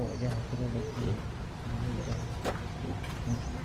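Voices talking in the background, with a bird giving a short high chirp every second or two over a low, uneven hum.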